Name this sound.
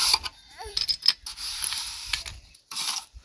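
trowel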